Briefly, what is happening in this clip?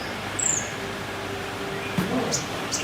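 Birds calling in trees.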